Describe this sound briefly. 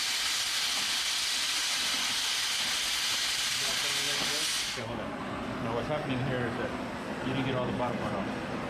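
Oxy-fuel cutting torch cutting steel auger flighting.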